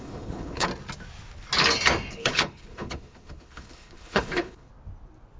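Several short knocks and clatters, one after another over about four seconds, over a steady background noise that cuts off suddenly near the end.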